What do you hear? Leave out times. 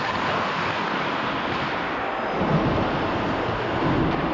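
Ice hockey play heard from a skating referee's helmet camera: a steady rush of skates on ice and air over the microphone.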